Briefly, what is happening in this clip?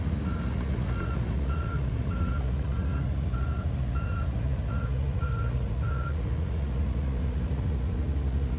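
Diesel engines of heavy earthmoving machinery, a crawler excavator among them, running steadily.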